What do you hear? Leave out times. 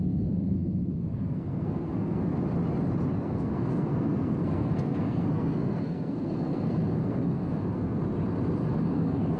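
Airbus A321 jet engines and airflow heard from inside the cabin during takeoff and initial climb: a loud, steady low rumble.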